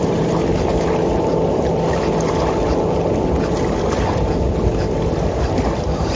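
Steady low rushing noise of water and wind around a fishing kayak on the open water.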